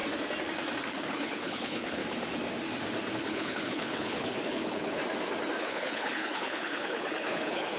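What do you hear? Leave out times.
BNSF double-stack intermodal train's well cars rolling past at speed, a loud, steady rumble and clatter of steel wheels on the rails.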